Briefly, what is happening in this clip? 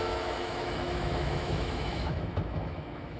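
JR Kyushu 813 series electric train standing at a station: a steady electrical hum with a whine.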